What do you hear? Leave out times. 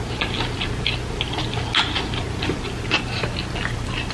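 A fried birria taco being chewed close to the microphone: many small crisp crunches.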